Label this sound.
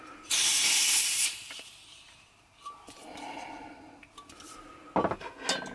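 gas canister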